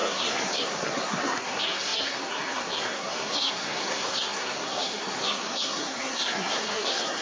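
Small birds chirping in short high notes, about once or twice a second, over a steady outdoor hiss.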